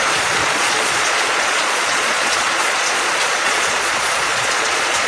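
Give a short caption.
Steady rain falling on leaves and grass: an even hiss flecked with fine drop ticks.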